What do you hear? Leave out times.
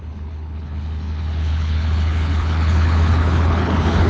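Diesel dump truck approaching on the road and driving past close by.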